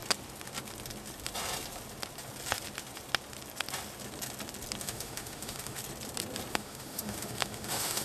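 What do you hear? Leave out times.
Small open wood fire crackling steadily, with scattered sharp pops.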